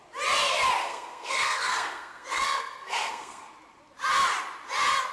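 A squad of young cheerleaders shouting a cheer together in loud, rhythmic bursts, about one a second.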